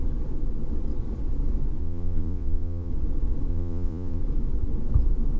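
Steady low rumble of background noise on a phone call, with nothing in the upper range.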